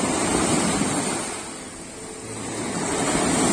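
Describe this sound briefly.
Small surf waves breaking and washing up a sandy beach.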